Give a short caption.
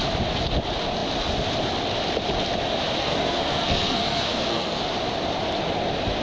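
Whitewater rapids rushing loudly and steadily, with wind buffeting the microphone.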